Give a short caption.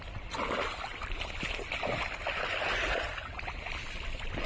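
Hands and body working through thick, watery pond mud: irregular splashing and squelching in uneven surges.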